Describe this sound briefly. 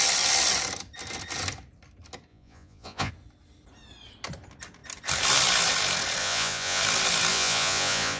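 Cordless electric ratchet running a nut down on a battery terminal in two long steady runs.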